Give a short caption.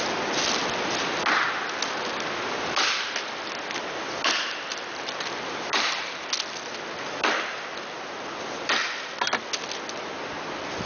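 Wetterlings bushcraft axe chopping into a fallen log.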